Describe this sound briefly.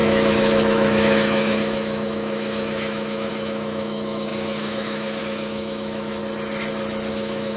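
Kitchen knife blade being ground on a motor-driven wheel whetstone: a steady motor hum under the hiss of steel rubbing on stone. The grinding hiss breaks off briefly several times as the blade is lifted and set back on the wheel.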